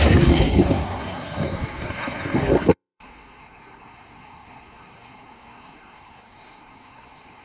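Strong wind buffeting the microphone outdoors, a gusty rumble for about three and a half seconds. It then cuts off suddenly to a faint steady hiss with a thin high whine.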